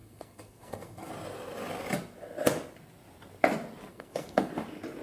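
Cardboard shipping box being opened by hand: packing tape and cardboard tearing and scraping, with a few sharp cardboard snaps as the flaps are pulled loose.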